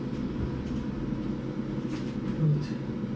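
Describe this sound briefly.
Large side-by-side refrigerator being rolled on its small wheels across the floor: a steady low rumble.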